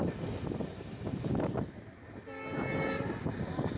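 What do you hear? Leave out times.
Passenger coaches rumbling and clattering over the rails at speed, heard from a coach window.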